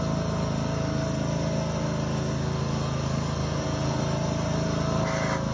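A 1986 John Deere 180 lawn tractor's 17 hp Kawasaki gas engine runs steadily at a constant speed while the tractor drives along. A brief hiss comes about five seconds in.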